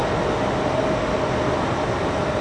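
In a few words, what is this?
background noise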